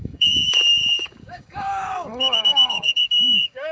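Two blasts of a coach's whistle, the first steady and just under a second long, the second about a second and a half later with a rapid trill; players shout and yell around them.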